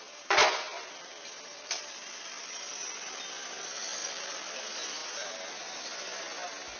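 A loud, sharp knock about half a second in, a smaller one a second later, then a steady low noise.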